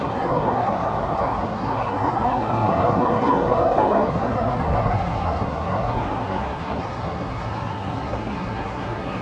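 Wind rustling through bush and trees in gusts, loudest about three to four seconds in, with a few faint bird chirps.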